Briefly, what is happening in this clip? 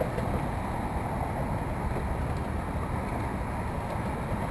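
Steady wind on the microphone over open water: an even low rumble with a hiss above it.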